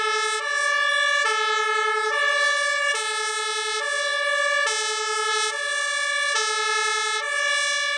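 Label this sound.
siren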